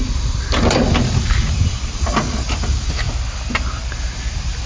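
Shacman F3000 truck cab door being unlatched by its pull handle and swung open, with a sharp clack about a second in, followed by a few light scattered clicks. A steady low hum runs underneath.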